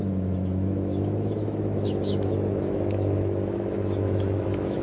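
Tattoo machine buzzing steadily at close range.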